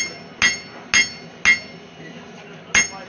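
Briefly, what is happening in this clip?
Hand hammer striking a red-hot steel knife blade on an anvil, each blow with a bright metallic ring.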